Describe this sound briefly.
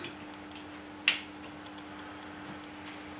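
Li-ion battery pack of a Godox AD300Pro flash being handled in its slot.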